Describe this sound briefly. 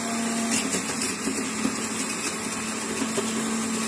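Vitek 3653 centrifugal juicer's 1 kW motor running steadily at speed with a constant hum, broken by a few sharp knocks.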